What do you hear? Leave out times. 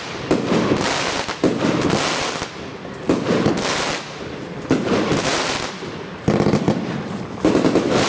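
Evolution 'Visions of Ecstasy' 120-shot compound fireworks cake firing shot after shot.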